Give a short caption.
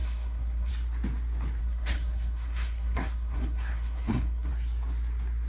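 Scattered thuds, slaps and scuffs of two people sparring in padded gloves on foam mats: strikes and footwork at irregular intervals.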